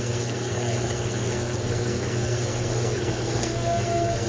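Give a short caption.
Electric potter's wheel running at a steady speed, a low even hum, while a lump of wet clay is coned up by hand on it.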